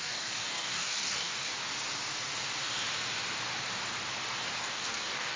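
Steady street traffic noise: an even, hissy wash of passing cars with no single engine standing out.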